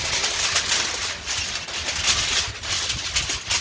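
Aluminium foil crinkling and rustling as hands fold and press it around racks of ribs, an irregular run of crackles.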